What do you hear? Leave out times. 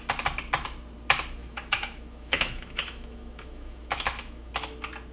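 Computer keyboard typing: irregular single keystrokes and short runs of key clicks with pauses between, over a steady low hum.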